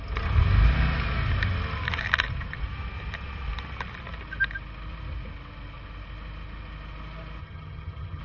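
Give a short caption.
Mazda MX-5 pulling away across grass.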